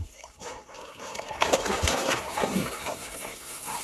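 A dog swimming and moving through creek water: irregular splashing and sloshing, thickest about halfway through, with the dog's breathing.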